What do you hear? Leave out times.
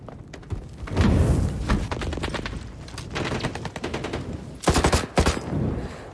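Automatic assault-rifle fire in rapid bursts from several guns, with single shots in between.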